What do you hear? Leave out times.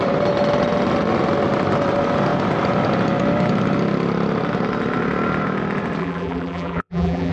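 A stream of motor scooters riding past one after another, their small engines revving and pulling away. The engine pitches rise and fall as each scooter passes, over a steady, continuous engine noise.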